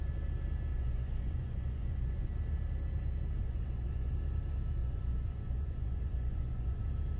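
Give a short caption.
Helicopter in flight heard from inside the cabin: a steady, loud low rotor drone with a faint high engine whine above it.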